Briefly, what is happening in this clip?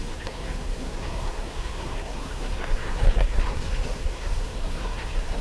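Water lapping against a kayak's hull and outrigger floats.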